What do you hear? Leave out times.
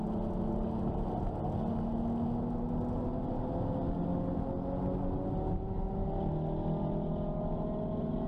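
Nissan 370Z's 3.7-litre V6, heard from inside the cabin, running hard on track. Its pitch climbs slowly through long pulls and drops back at gear changes.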